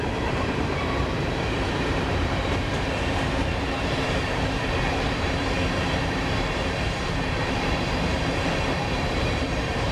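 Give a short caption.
Norfolk Southern mixed freight train's covered hopper cars rolling past: a steady, loud rumble and clatter of steel wheels on the rails.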